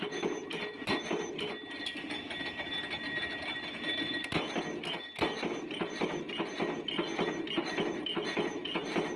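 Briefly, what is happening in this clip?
Power press running continuously with a washer die that punches the centre hole and blanks the washer in one stroke from a hand-fed sheet-metal strip: a rapid, steady train of metallic clicks and clatter, with a high ringing note over it.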